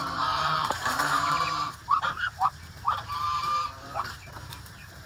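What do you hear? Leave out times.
Flock of domestic waterfowl, young Muscovy ducks and a white goose, calling over and over while they feed from a tray. The calls are short, pitched and overlap one another.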